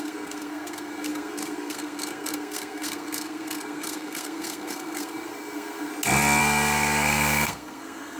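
Desoldering station's vacuum pump buzzing for about a second and a half, about two-thirds of the way in, sucking melted solder out of a capacitor joint, then cutting off sharply. Before it, a steady low hum with faint ticking about three times a second.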